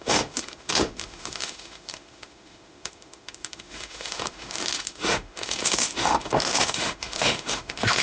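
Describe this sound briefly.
Hands squeezing, pressing and pulling apart a large mound of white fluffy slime, which crackles and tears in quick bursts with each squeeze.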